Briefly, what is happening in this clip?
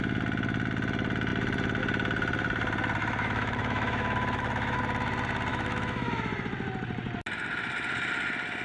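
Kubota ZT120 single-cylinder diesel engine of a two-wheel tractor running under load, pulling a trailer of rice sacks, with a steady rapid knocking beat.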